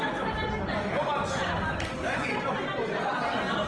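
Several people talking at once: onlookers' chatter around the mat, with one sharp click about halfway through.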